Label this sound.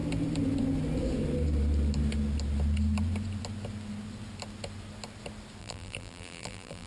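clicks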